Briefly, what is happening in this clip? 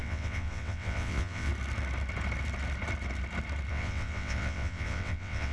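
360 sprint car's V8 engine running steadily, heard from a camera mounted on the car, a loud, even low rumble with no sharp changes in pitch.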